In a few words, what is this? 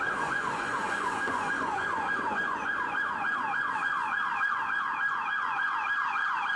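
siren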